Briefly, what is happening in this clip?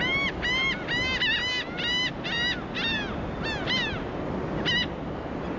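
Laughing gulls calling over steady surf.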